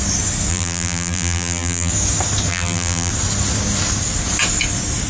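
Gas grill's rear rotisserie burner running with a faint, steady hiss, and a couple of short clicks near the end.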